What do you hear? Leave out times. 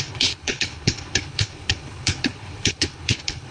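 Plastic model-kit parts being clipped off the runner and trimmed with Bandai Spirits side-cutting nippers: a rapid run of sharp clicks and snips.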